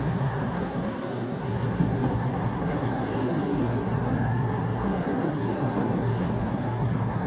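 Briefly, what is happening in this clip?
Class 221 Super Voyager diesel-electric multiple unit, two units coupled, running into the platform and slowing to a stop, with the steady hum of its underfloor diesel engines over the rumble of the wheels.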